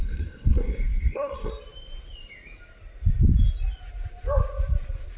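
A dog barking a few short times in an open outdoor setting, with thin high bird chirps in the first half. Low rumbling buffets on the microphone come and go throughout, the loudest a little past halfway.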